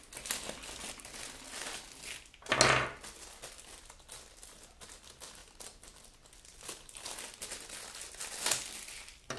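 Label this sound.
plastic bag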